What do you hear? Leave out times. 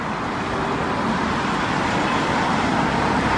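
City road traffic.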